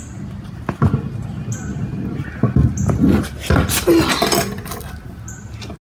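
Knocks and rattles of a kick scooter on a concrete driveway as the rider brings it up to the camera, then loud close handling noise at the microphone from about three and a half seconds in. A short high chirp repeats about once a second behind it, and the sound cuts off suddenly a second before the end.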